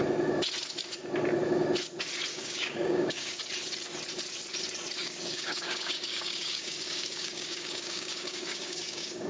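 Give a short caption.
A steady machine hum with a few small clicks of parts being handled.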